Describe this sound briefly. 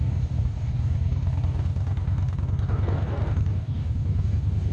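Harley-Davidson V-twin motorcycle engine running steadily at low road speed, heard close up from the handlebars.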